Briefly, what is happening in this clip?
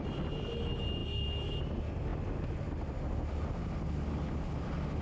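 Motorcycle engine running steadily under way, with wind rush on the microphone.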